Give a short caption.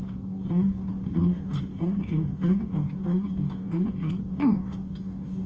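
A woman eating: chewing with small clicks and smacks.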